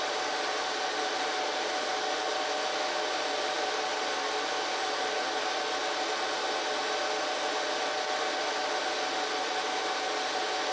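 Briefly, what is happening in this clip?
HP ProLiant DL380 G3 rack server's cooling fans running: a steady whir with several steady tones in it.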